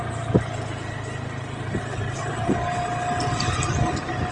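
Motorcycle engine running steadily on the move, with a few short sharp knocks, one about half a second in and another about two and a half seconds in.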